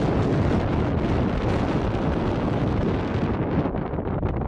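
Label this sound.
wind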